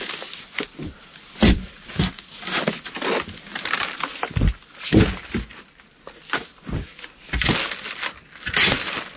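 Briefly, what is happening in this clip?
A few sharp knocks and thuds as a wooden post is worked into the soil.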